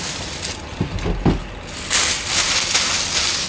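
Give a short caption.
A cardboard trading-card box being handled on a table.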